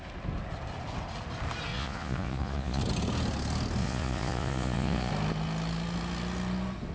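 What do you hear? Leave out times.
Fiat 126p's small air-cooled two-cylinder engine revving hard as the car approaches, passes and pulls away through a cone course.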